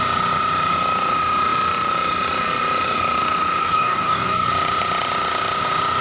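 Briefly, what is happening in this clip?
Handheld percussion massage gun running against a person's back: a steady, even, high motor whine over the fast, continuous hammering of its head.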